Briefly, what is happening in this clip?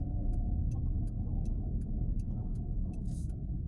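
Steady engine and road rumble inside a car's cabin, easing to a lower idle rumble as the car comes to a stop, with a turn-signal indicator ticking steadily and evenly throughout.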